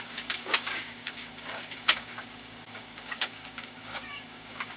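Small irregular plastic clicks and taps as a 1/6 scale action figure and its accessories are handled, over a faint steady hum.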